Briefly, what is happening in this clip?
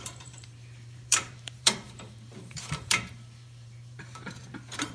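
Irregular clicks and knocks of a metal pet gate's bars as a cat paws, hangs on and rubs against them.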